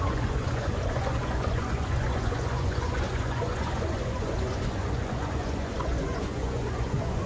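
Water trickling steadily over rocks and splashing into a shallow pool.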